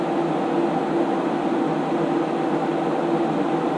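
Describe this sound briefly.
Cooling fans of an SGI Onyx2 computer running steadily while it renders, a constant whirring rush with a low hum tone in it.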